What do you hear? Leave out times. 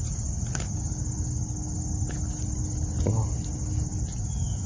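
Steady high-pitched insect chorus, crickets or similar, over a constant low rumble, with a few sharp clicks and rustles scattered through.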